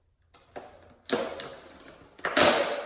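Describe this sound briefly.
Clear plastic packaging crinkling and rustling as it is handled and pulled open by hand.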